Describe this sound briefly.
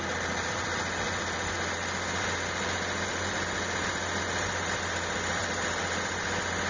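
Datsun 260Z inline-six engine running with a noise that was traced to a bad alternator.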